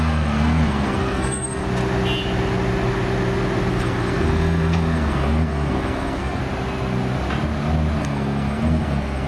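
Ferrari 458 Spider's V8 running at low revs as the car creeps forward, the engine note swelling briefly a few times.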